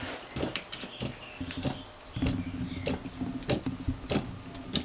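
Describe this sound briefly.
Shurflo 4008 diaphragm water pump with its pressure switch being adjusted.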